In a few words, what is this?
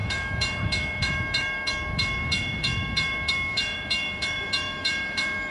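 freight train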